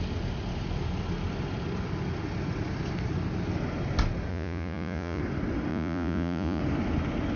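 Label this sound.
excavator engine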